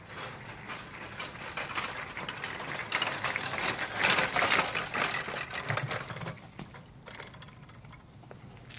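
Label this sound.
rattle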